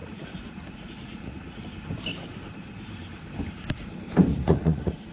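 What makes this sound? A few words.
boat hull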